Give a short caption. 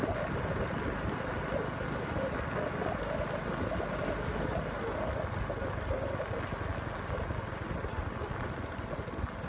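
Motorbike running steadily at riding speed, with wind rushing over the microphone.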